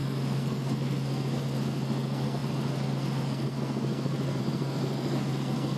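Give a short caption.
Helicopter in steady flight heard from inside the cabin: rotor and engine running at a constant pitch, a strong low hum under an even rushing noise.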